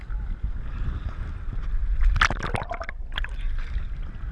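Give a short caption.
Small sea waves sloshing and lapping against a camera held at the water's surface, over a low rumble of water and wind on the microphone.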